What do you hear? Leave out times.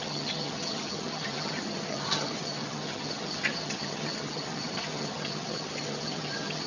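Kitten eating wet canned cat food from a saucer.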